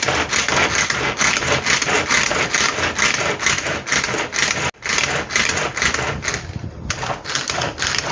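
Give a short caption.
Pull-cord manual vegetable chopper being yanked over and over, its spinning blades clattering as they chop onion pieces in the plastic bowl.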